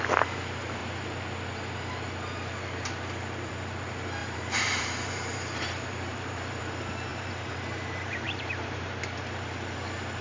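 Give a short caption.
C58 363 steam locomotive moving slowly: a steady low hum.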